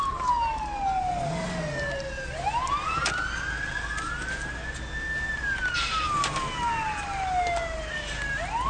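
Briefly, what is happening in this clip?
Emergency vehicle sirens wailing: each cycle climbs quickly, holds briefly at the top.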